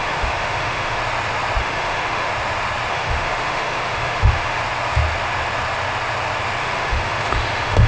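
Steady background hiss of an open microphone in a quiet room, with a few short soft low thumps scattered through it and a brief rush of breath-like noise near the end.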